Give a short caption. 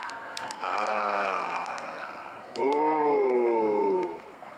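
Fireworks shells going off in sharp bangs and cracks.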